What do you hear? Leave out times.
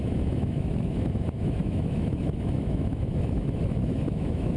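Car cruising at highway speed: a steady, loud rumble of wind and tyre-road noise on a car-mounted camera's microphone.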